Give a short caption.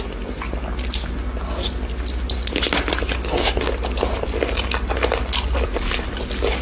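Close-miked chewing, biting and wet mouth smacks of a person eating chicken biryani and a sauced chicken leg by hand, over a steady low hum.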